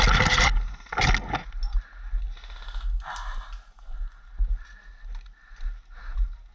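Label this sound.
rustling undergrowth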